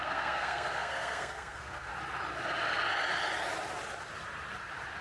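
Strong wind blowing over the microphone in gusts, a steady rushing noise with a low rumble beneath that swells and eases every second or two.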